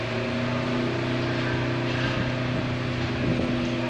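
Double-deck ferry's diesel engines running steadily as it pulls away from the pier, the engine note changing just after the start. A short knock comes about three and a half seconds in.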